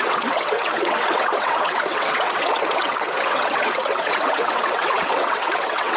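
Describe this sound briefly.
River water flowing and babbling steadily, an even, unbroken rush.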